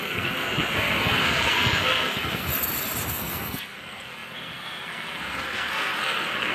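Road traffic passing close, a bus and a motor scooter among it, loudest about one to two seconds in. About halfway through the sound cuts off abruptly to a quieter, steady outdoor background.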